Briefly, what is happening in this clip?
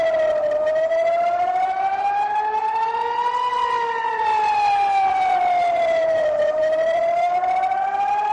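Civil-defence air-raid siren sounding a slow rising-and-falling wail, loud and steady in level.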